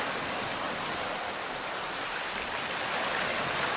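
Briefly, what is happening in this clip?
Steady rushing hiss with no distinct events, a little stronger at times.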